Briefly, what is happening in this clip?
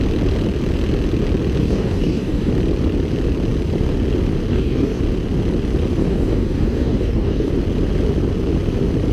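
Light aircraft flying low: a steady, loud rush of wind on an outside-mounted microphone blends with the engine and propeller, unchanging throughout.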